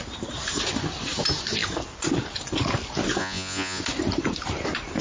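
Giant panda biting and chewing a bamboo stalk: faint crunching with irregular sharp cracks, the loudest about four seconds in.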